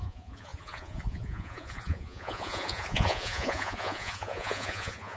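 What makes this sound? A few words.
water splashing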